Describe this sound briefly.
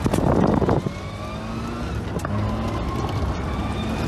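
Lifted Geo Tracker's four-cylinder engine heard from inside the cab while driving off-road: a whine repeatedly rises as it accelerates and drops back at the gear changes of its manual gearbox. Scattered knocks from the body and suspension over the rough track.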